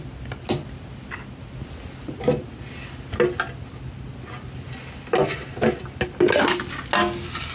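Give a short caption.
Scattered clicks, taps and short scrapes from plastic containers being handled while glitter slime and foam beads are added to a glass dish of slime.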